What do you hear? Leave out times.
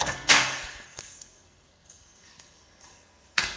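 Wooden door being opened by hand.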